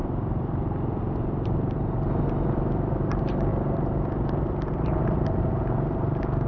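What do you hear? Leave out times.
Motorbike riding on a rain-soaked road.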